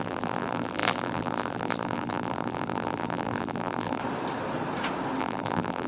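Steady rushing background noise with scattered small ticks and pops from the hot, freshly cooked fish filling in the steel pan.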